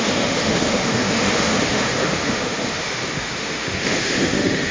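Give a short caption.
Ocean surf breaking and washing up a sandy beach.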